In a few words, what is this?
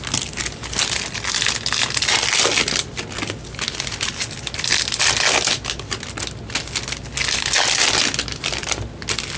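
card pack wrapper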